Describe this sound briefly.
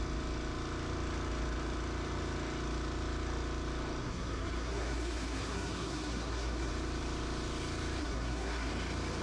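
An engine running steadily at constant speed, with no revving.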